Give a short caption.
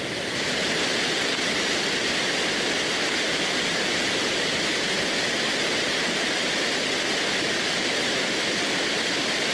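Steady, loud rushing roar of a mudflow (debris flow) coming down a scree slope.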